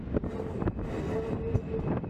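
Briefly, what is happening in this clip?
New York City subway train of R160 cars rolling along the platform: a steady rumble of wheels on rail with scattered clacks and a thin, high, steady squeal over it.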